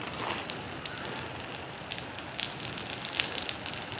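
Hose spray nozzle on a pressurized water tank shooting a long stream of water: a faint, steady hiss with scattered light ticks of drops landing.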